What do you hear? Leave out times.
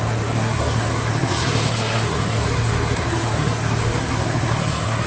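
Hydraulic power unit of a mobile scrap car baler running steadily with a deep, even hum as the grab arm is worked.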